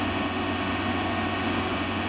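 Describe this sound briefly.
A 2006 John Deere 320 skid steer loader's diesel engine running steadily under load while pushing snow, heard from the operator's seat with a strong low hum.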